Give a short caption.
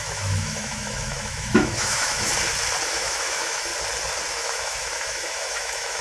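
Batter-coated raw banana slices deep-frying in hot oil in a kadai, a steady sizzle.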